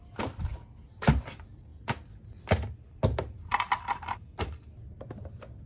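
Stationery being set down and handled on a desk: a series of sharp taps and knocks about once a second, with a short rattling clatter about three and a half seconds in as a clear plastic washi tape holder is picked up and shifted.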